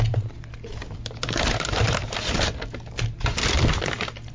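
Food packaging rustling and crinkling as it is handled, in three spells, the loudest near the end.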